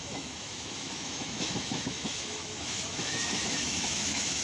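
Passenger train's wheels running over the track, a steady rumble with a burst of clattering knocks about halfway through, heard from an open window of the moving coach.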